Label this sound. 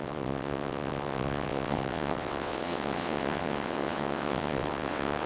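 river rapid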